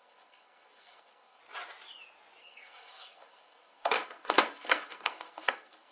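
A plastic rocker panel cover handled and test-fitted against the truck: soft rubbing and scraping, then a quick series of sharp taps and knocks about two-thirds of the way in as the panel meets the body.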